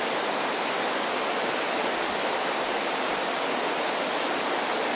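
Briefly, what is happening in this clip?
Night jungle ambience.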